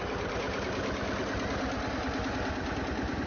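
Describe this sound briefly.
Vintage single-cylinder two-stroke diesel tractor engines running with a steady rhythmic chug.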